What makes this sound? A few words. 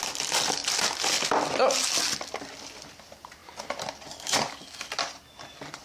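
plastic wrap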